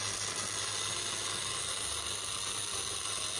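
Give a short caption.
Flux-cored, gasless MIG welder arc crackling and sizzling steadily while a continuous bead is run on 3 mm steel, at a hot setting of about 19.6 V and 100 A.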